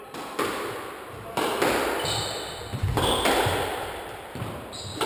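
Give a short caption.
Squash ball struck by racquets and hitting the court walls during a rally.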